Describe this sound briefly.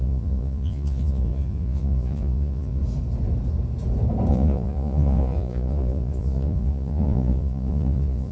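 Running noise of an ITX-Maeum electric multiple unit heard inside the passenger car: a steady low rumble with a hum, swelling at times. Scattered short clicks come from the wheels passing over the track.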